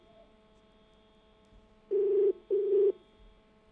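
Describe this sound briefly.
Telephone ringback tone on an outgoing call, the Indian double-ring cadence.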